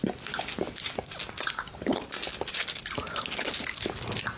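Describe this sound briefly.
Close-miked biting and chewing of a solid chocolate bar: irregular sharp snaps and clicks as pieces break off between the teeth, with wet mouth sounds between them.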